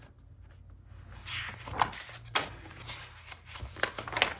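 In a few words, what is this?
notebook pages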